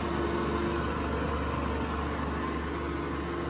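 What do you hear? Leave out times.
Diesel engine idling steadily, a constant low hum with a held mid tone over it.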